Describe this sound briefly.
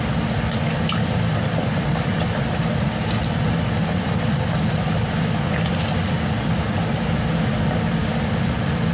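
Chili garlic oil sauce bubbling in a stainless-steel pot while a wooden spoon stirs it: a steady bubbling with scattered small pops and spoon knocks.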